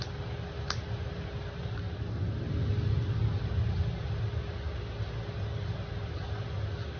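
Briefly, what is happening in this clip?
Steady low rumble with a constant hum from running kitchen machinery.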